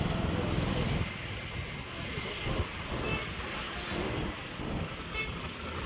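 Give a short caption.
City road traffic: auto-rickshaws and motorbikes running past, with a few short horn toots.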